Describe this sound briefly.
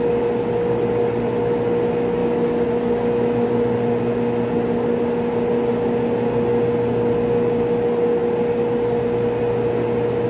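Steady machinery drone of a ship's refrigeration plant room: a constant even rush with a clear mid-pitched hum and a weaker lower hum beneath it, unchanging throughout.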